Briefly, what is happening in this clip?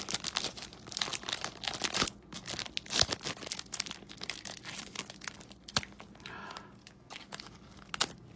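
Foil wrapper of a basketball trading-card pack being torn open and crinkled by hand.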